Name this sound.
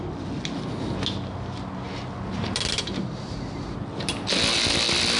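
power ratchet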